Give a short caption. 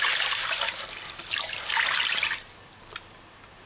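Rice being rinsed by hand in a bowl of water.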